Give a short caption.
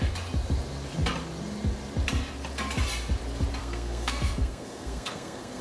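Sliced steak frying on a metal stovetop griddle pan, with a steady sizzle and repeated sharp scrapes and taps of a metal spatula working the meat across the pan.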